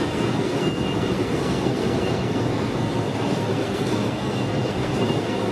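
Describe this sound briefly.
Steady, unchanging mechanical rumble and hiss with a faint high whine running through it.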